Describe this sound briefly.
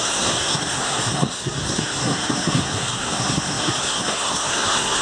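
Heavy rain falling steadily, a dense even hiss.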